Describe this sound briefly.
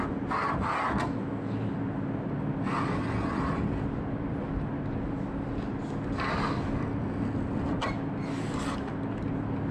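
A hand knife cutting through a sheet of stiff paper in short scraping strokes, in quick runs of three or four.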